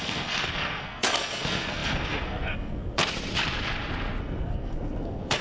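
Mortar rounds being fired: four sharp reports about two seconds apart, each trailing off into a long rolling rumble, over a heavy low rumble that carries on between the shots.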